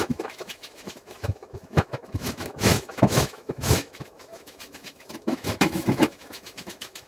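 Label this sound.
objects handled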